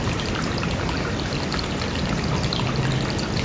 Unnamed Road, Pont-de-Montvert-Sud-Mont-Lozère, France - Sound Scape Forest runoff winter river
soundscape forest runoff small light winter river and wind in the summits
ORTF DPA 4022 + Rycotte + PSP3 AETA + edirol R4Pro